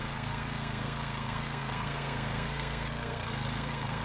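Yanmar MT3e mini tiller's small petrol engine running steadily under load as its tines churn through dry soil, with a brief dip in the engine note about three seconds in.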